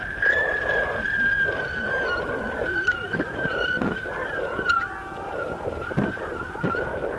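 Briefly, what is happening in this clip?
Wind buffeting and rattling at a camera mounted on a kite in flight, with a steady high whine that wavers slightly in pitch throughout.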